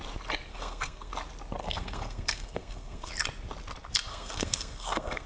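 Close-up chewing of a mouthful of crispy fried pork: irregular crunches and crackles, several a second.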